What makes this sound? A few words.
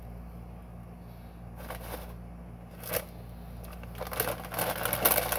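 chewing chips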